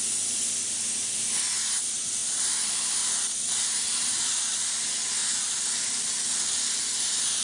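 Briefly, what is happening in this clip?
Iwata airbrush spraying a light dusting of thinned paint.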